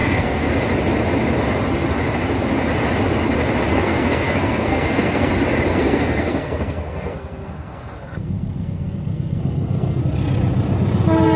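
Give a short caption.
Indonesian passenger trains passing at speed: a steady rumble and rattle of coaches on the rails with clickety-clack of the wheels.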